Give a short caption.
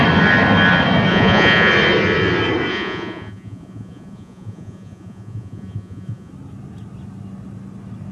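Twin-engine jet airliner flying low overhead on approach with its gear down.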